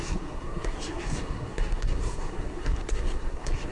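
A stylus writing on a tablet surface: light scratching strokes with irregular short taps, roughly two a second, over a faint low background rumble.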